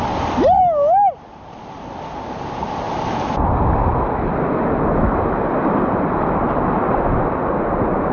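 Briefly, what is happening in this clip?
Steady rush of whitewater in a river rapid.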